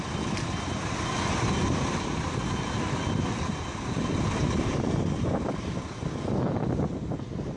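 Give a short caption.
Steady din of construction-site diesel trucks and machinery running.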